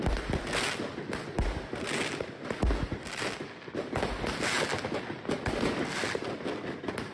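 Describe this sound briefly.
A dense, continuous barrage of New Year fireworks: rapid sharp bangs and crackling from rockets and firecrackers going off all around.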